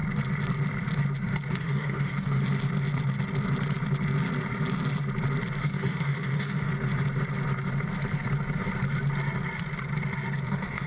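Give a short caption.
DN iceboat sailing fast on hard ice: the steel runners make a loud, steady low rumble, with strong wind blowing over the boat-mounted camera.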